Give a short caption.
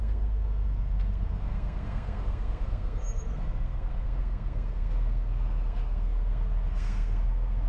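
Inside an HGV cab: the lorry's diesel engine runs with a steady low rumble as the truck drives slowly.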